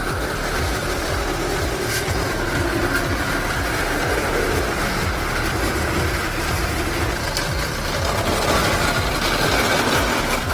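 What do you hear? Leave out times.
Lionel No. 156 pre-war O gauge tinplate locomotive running on three-rail track with its passenger cars: a steady whirr of motor and gears over the rumble of wheels on the metal rails.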